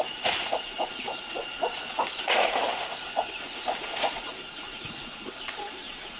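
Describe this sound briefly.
Chickens clucking over a fast run of light taps.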